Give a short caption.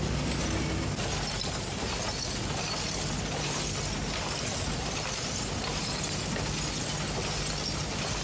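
Waste glass bottles and broken glass clinking and crashing against each other as they ride a recycling sorting conveyor, a dense run of small glass impacts.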